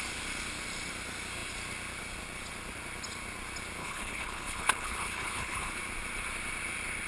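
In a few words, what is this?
wind noise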